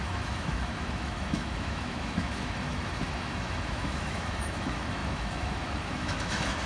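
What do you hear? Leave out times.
Freight train's tank cars rolling past: a steady low rumble of steel wheels on rail.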